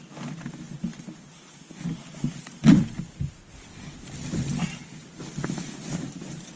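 Rustling of bedding and clothing and creaking of an Intex inflatable air mattress as a person shifts about and lies down, in irregular bursts with one louder bump about two and a half seconds in.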